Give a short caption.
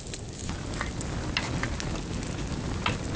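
Steady low rumble of wind on the microphone, with a few sharp clicks scattered through.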